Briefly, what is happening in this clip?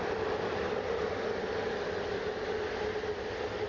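Electric train running through the station: a steady whine over rolling noise.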